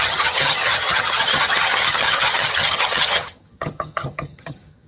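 Wire balloon whisk beating an egg-and-milk batter in a plastic bowl: a fast rattling clatter of the wires against the bowl. About three and a half seconds in it drops to quieter, separate taps, a few a second.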